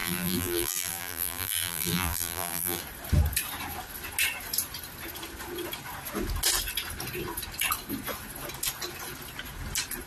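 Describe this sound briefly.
Close-miked eating sounds: wet lip smacks, mouth clicks and chewing from eating cocoyam fufu with slimy ogbono soup by hand.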